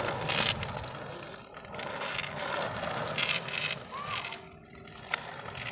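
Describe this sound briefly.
Skateboard wheels rolling over rough concrete.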